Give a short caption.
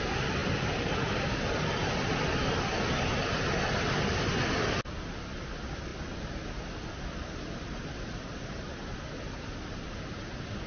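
Steady rush of a mountain waterfall and stream: loud, even white-water noise.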